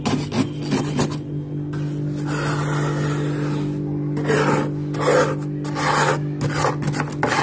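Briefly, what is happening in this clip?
Large metal spoon scraping thick frost off the walls of a freezer compartment in quick repeated strokes, with the crunch of loose frost. A steady low hum runs underneath.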